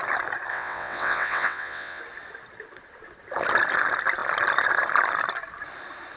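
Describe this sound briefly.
Scuba diver breathing through a regulator.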